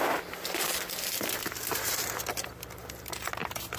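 Rustling and crunching from someone moving about close to the microphone on a rocky outcrop. It comes in a few short bursts in the first second and a half, then scattered small clicks and crackles.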